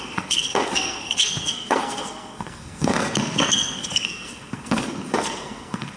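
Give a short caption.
Tennis rally on an indoor hard court.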